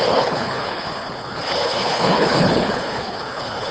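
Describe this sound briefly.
Sea waves washing in on a pebble beach.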